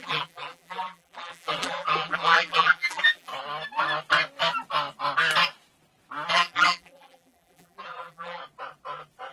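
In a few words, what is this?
goose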